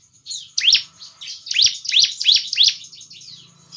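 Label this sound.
prinia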